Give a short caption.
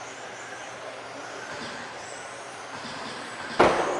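Several 21.5-turn brushless electric RC touring cars racing, their motors whining in pitches that rise and fall as they speed up, brake and pass.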